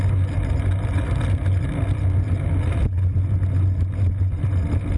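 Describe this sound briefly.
Steady, loud low rumble of riding wind and road vibration picked up by a GoPro Hero 2 mounted on a bicycle seat post, muffled through its waterproof housing, as the bike rolls along wet pavement.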